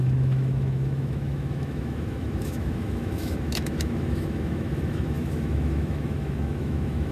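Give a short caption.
Car cabin noise while driving slowly: a steady low engine hum and road rumble, with a few light clicks.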